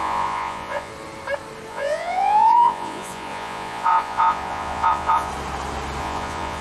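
Police car siren: one rising whoop about two seconds in, then two pairs of short blips about a second later.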